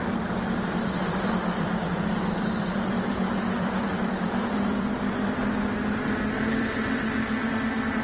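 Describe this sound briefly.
QAV400 quadcopter's four electric motors and propellers buzzing up close with a steady, droning pitch that shifts as the throttle changes.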